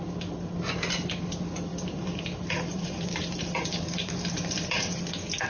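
Dried guajillo chiles frying in hot avocado oil in a frying pan: a low, steady sizzle with scattered crackles, and a wooden spoon knocking against the pan a few times, the sharpest knocks near the end.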